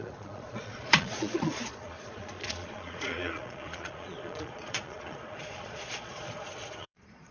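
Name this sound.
hose water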